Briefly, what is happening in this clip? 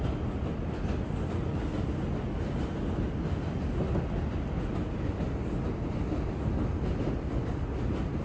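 Inside an R142 subway car running on elevated track.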